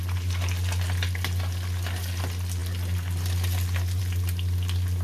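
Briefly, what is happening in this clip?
Indian mackerel frying in hot oil, a steady sizzle with many scattered sharp pops and crackles of spitting oil, over a steady low hum. The fish has just been turned, when the oil spits most.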